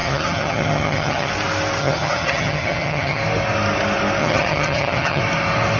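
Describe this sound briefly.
Upright bagless vacuum cleaner running over carpet, with short bursts of crunching and rattling as bits of debris are sucked up into the clear canister.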